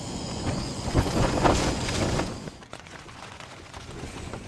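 Small backpacking gas canister stove burning with a steady hiss under a pot of water. About two and a half seconds in it gives way to a much quieter background of faint pattering rain on the tent.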